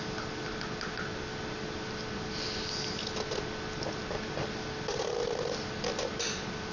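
Light clicks and taps of a wooden drawing stick against a small glass ink bottle as it is dipped, and its tip scratching on paper, with a cluster of taps and scrapes a little before the end. A faint steady hum runs underneath.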